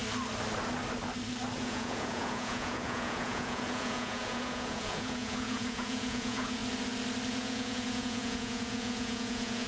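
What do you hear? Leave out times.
Electric motor and propeller hum of an FPV drone, recorded by its onboard camera: a steady droning tone with overtones, over the rush of wind.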